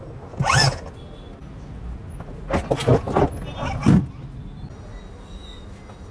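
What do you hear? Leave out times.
Irregular sharp clicks, knocks and rattles of hard plastic parts and hand tools being handled while assembling a children's ride-on electric quad bike.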